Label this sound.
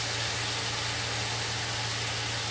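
frying chicken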